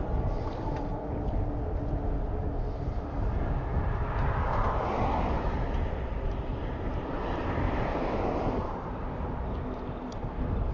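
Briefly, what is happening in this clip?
Road traffic heard over a steady low rumble.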